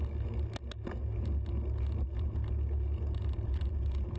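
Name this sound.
wind noise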